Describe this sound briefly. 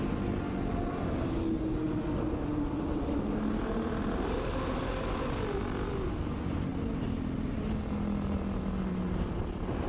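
Kawasaki KLX250S single-cylinder engine accelerating through the gears.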